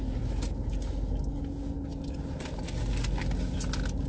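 Steady low rumble of a car cabin, with scattered crinkling and rustling of paper and foil fast-food wrappers being handled.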